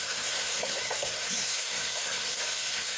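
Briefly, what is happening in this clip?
Vienna three-weight wall clock ticking faintly.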